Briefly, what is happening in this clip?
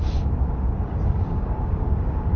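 Steady low outdoor rumble, with a few faint clicks scattered through it.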